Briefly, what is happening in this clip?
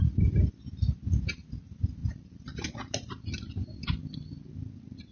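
Scattered light metal clicks and ticks as the stem and handlebars of a BMX bike are worked on while new bars are fitted, over a low rumble.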